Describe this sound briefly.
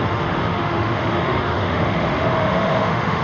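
Jet airliner's engines as the plane passes.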